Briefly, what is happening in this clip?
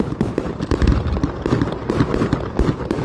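Fireworks display.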